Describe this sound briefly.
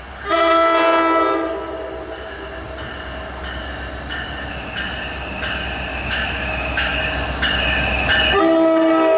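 NJ Transit locomotive-hauled passenger train arriving.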